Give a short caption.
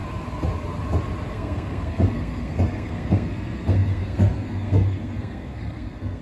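E493 series electric unit coupled with an EF64 electric locomotive running past at low speed. The running noise builds.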